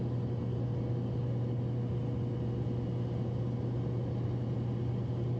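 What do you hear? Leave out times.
Steady jet airliner cabin noise while climbing after takeoff: a low hum of engines and airflow with a faint steady tone.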